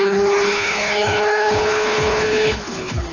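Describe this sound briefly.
Kawasaki Ninja 150RR's tuned single-cylinder two-stroke engine on a dyno pull at full throttle, its revs climbing slowly near the top of the range.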